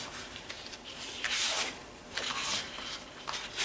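Sheets of patterned scrapbook paper sliding and rustling against each other and across a wooden tabletop as they are shuffled, in a few short swishes.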